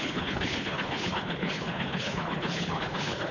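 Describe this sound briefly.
Vulcan Foundry-built J class 2-8-0 steam locomotive passing close.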